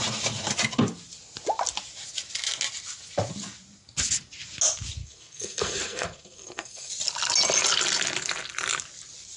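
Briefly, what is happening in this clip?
Kitchen clatter: cutlery and crockery clinking and knocking on a worktop, irregular knocks and clicks with a few longer stretches of handling noise.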